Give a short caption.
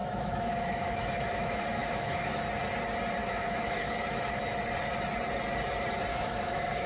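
The drilling head of a CNC plasma cutting table drilling into metal plate.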